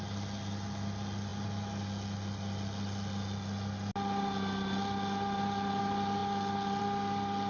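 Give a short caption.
Loader-mounted Contant snowblower running under load as it eats into a snowbank, a steady engine drone with the blower's hum.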